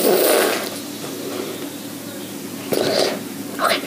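A boy whispering in short breathy bursts: one longer burst at the start, then two brief ones about three seconds in and near the end.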